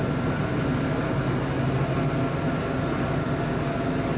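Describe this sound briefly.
Steady mechanical hum with an even rushing noise and a faint high whine, unchanging throughout.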